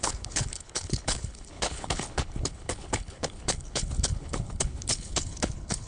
Saint-Nazaire, France - Course sur huîtres
22 September 2015, 18:40